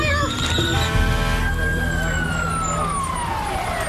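Fire engine siren: one long wail that starts about a second in, rises a little, then falls steadily in pitch.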